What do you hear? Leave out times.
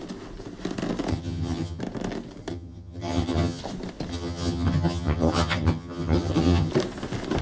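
Rustling, scraping and clicking handling noises from an inline skate and clothing as two people tussle over it.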